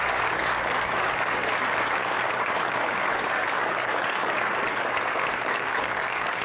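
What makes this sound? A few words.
audience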